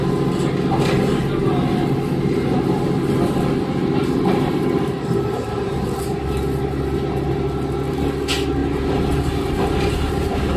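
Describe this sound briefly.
Onboard running sound of a JR KiHa 40 series diesel railcar: the diesel engine's steady drone under the floor with the rumble of wheels on rail, and a few sharp clicks.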